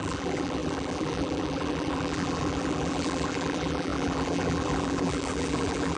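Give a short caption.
Engine of an open safari game-drive vehicle running as it drives along a bumpy dirt track.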